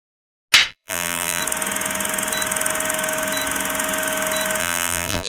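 A clapperboard snapping shut about half a second in, a single sharp clap. It is followed by a steady hiss with a faint hum and a light tick about once a second, which cuts off just before the end.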